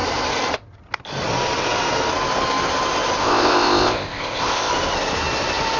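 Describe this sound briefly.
Cordless drill spinning a wire wheel brush against a steel air compressor tank, scrubbing off paint and rust to bare the leaking spot. It runs briefly, stops.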